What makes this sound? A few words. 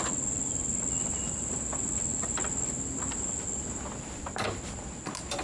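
insects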